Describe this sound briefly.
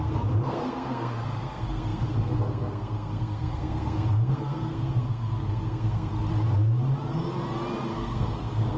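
Dodge Challenger SRT Hellcat's supercharged HEMI V8 idling.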